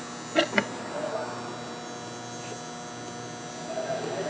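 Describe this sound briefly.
A steady low hum.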